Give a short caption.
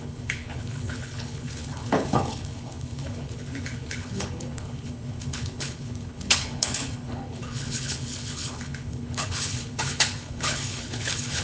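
Egg sizzling on a hot steel teppanyaki griddle while metal spatulas scrape and clack against the plate, over a steady low hum.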